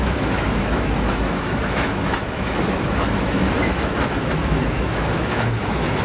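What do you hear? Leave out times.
Freight train's hopper wagons rolling past close by, their wheels clattering on the track with a steady run of sharp irregular clicks and knocks.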